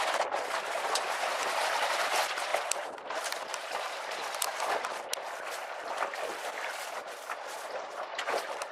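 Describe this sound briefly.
Gusting wind buffeting the microphone, with crackles and pops, over the splash of choppy waves.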